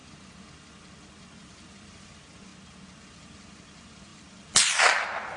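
A single rifle shot about four and a half seconds in, loud and sharp, with its report echoing away over about a second. A steady low hum runs underneath.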